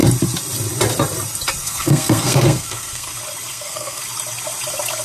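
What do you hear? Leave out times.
Water running from a kitchen tap.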